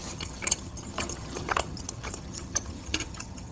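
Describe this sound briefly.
Close-miked chewing of sushi rolls.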